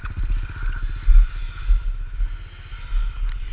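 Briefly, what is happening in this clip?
Off-road vehicle engine running at low speed with a steady low pulsing.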